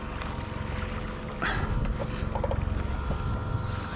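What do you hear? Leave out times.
Wind buffeting the microphone and water moving against a plastic kayak hull make a steady low rumble, with a faint steady whine beneath.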